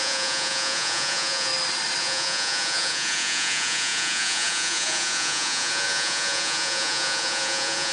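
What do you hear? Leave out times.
Handheld angle grinder grinding steel: a steady whine over a gritty rushing noise. It is mixed with the steady rush of a TEKA Filtoo fume extraction unit pulling the sparks through its hose.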